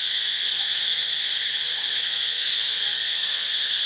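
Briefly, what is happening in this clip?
Steady high-pitched drone of an insect chorus, with a few faint splashes of water now and then.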